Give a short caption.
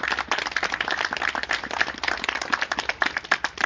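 A small group of police officers applauding with their hands, many claps overlapping in a steady run.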